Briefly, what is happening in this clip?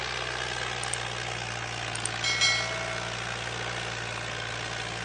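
Powertrac Euro 50 tractor's diesel engine running steadily under heavy load, hauling a fully loaded trolley up a sandy track.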